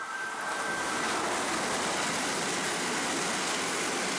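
Kintetsu limited express train passing through the station at speed: a loud, steady rush of wheels on rail and moving air as the cars go by. The rush builds over the first second, while a thin high whine fades out.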